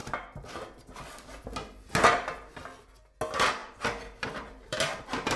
Sound effects > Objects / House appliances
metal pans handling and tweaking
Tweaking a pile of 3 metal pans (1 pizza pan and 2 cake pans). Recorded with Zoom H2.